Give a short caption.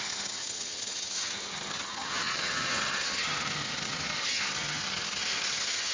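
Oxy-fuel cutting torch on a Victor DC2400 pattern-cutting machine, its jet hissing steadily as it cuts through 5/8-inch steel plate.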